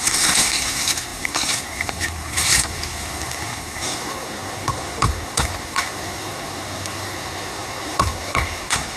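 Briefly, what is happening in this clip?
Wooden bucksaw cutting through a branch in three bouts of fast back-and-forth strokes.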